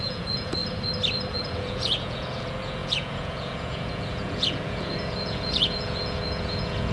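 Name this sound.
bird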